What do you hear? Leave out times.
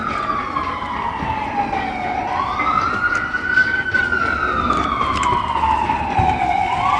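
Emergency vehicle siren wailing.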